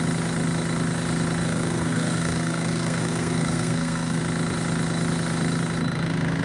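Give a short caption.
Small airbrush compressor running with a steady hum while the airbrush hisses, spraying paint.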